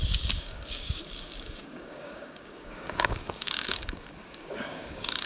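Fly reel's ratchet clicking rapidly in three bursts as line runs through it while a hooked salmon is being played.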